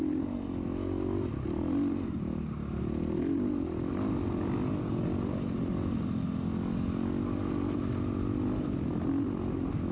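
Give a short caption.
Dirt bike engine running hard under load on a sandy trail, its pitch rising and falling continuously as the throttle is worked.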